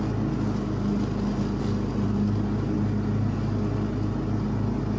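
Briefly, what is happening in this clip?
Cub Cadet riding lawn mower's engine running steadily at a constant speed while mowing grass.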